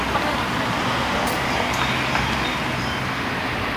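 Steady road traffic noise: a continuous low rumble of vehicles and engines on a city street.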